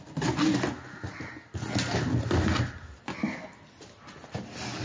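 Cardboard boxes being handled: an inner box scraping and bumping against its outer shipping carton as it is pulled out and set down, a run of irregular rustles and knocks.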